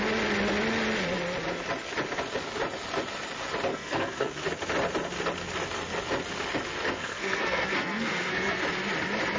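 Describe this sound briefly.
A blender motor running at full power with three rubber hockey pucks grinding and clattering in the jar: a loud, continuous noise with rapid knocks.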